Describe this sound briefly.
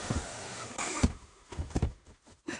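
Split firewood knocking and clattering as pieces are handled and tossed onto each other, in many separate clunks. In two stretches a steady whirring hum runs underneath.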